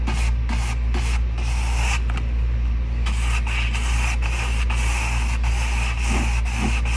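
Flat bristle brush scrubbing paint back and forth across a stretched canvas in quick, even strokes, over a steady low hum.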